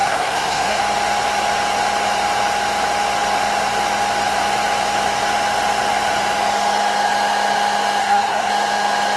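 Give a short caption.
Hair dryer running steadily: a continuous rush of blown air with a steady motor whine.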